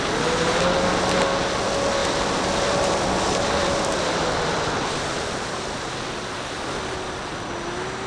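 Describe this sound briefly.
Onboard sound of a Banana Hobby P-38 radio-controlled model plane in flight: the electric motors' whine rises and falls in pitch with the throttle, over a steady rush of wind across the camera.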